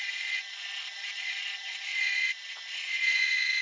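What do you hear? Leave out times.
Wood lathe running with a steady whine while a swept-back bowl gouge takes light cuts on the spinning wooden bowl.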